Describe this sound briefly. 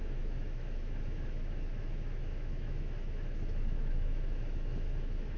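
Truck engine running steadily, heard from inside the cab.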